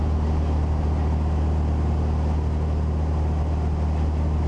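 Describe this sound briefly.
Van's RV-8 light aircraft's piston engine and propeller droning steadily in flight, heard from inside the cockpit as a loud, even, deep hum.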